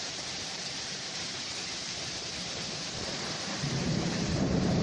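Heavy rain pouring steadily on a road and balcony. About four seconds in, a deep rumble of thunder swells and grows louder.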